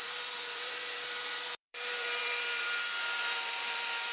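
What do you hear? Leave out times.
Handheld electric die grinder with a rotary carving burr running at a steady high whine as it cuts into wood.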